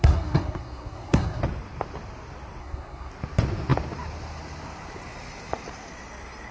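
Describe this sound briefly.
Aerial fireworks shells bursting: four sharp booms.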